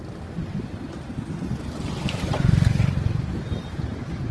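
A vehicle passing close by over steady street noise, growing to its loudest a little past halfway and then fading.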